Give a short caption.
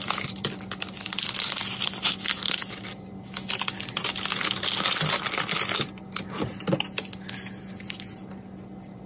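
Plastic food packaging crinkling and rustling as packs of snacks and wrapped carrots are handled in a refrigerator's vegetable drawer, in uneven bursts over a steady low hum.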